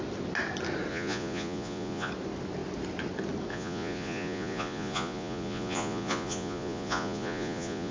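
Sheltie puppy chewing on a plastic toothbrush: irregular sharp clicks of its teeth on the brush, the loudest about half a second in and a quick cluster a little past halfway.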